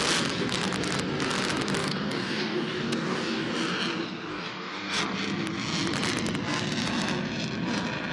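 Sukhoi Su-35 twin-engine fighter jet flying a display overhead: loud, steady jet-engine noise with a ragged crackle. It eases briefly about four and a half seconds in, then swells again.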